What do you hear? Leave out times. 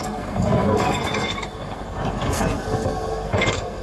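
Tata Hitachi Zaxis 120H excavator's diesel engine running steadily while the machine digs.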